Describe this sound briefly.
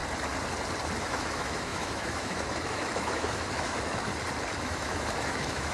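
Steady rush of shallow river water flowing over a concrete slab.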